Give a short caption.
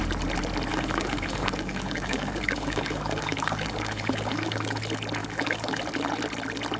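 A steady rushing noise, like running water, with light crinkling of a paper food wrapper being handled.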